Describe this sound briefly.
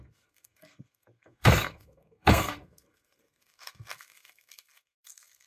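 Dry skin of a red onion crackling and tearing as it is peeled by hand, between several sharp clicks and knocks on the table.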